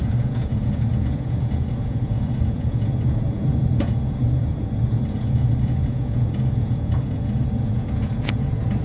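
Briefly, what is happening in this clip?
Steady low rumble and hum of an Atmos wood-gasification boiler running while it gasifies a fresh load of wood, with a few faint ticks.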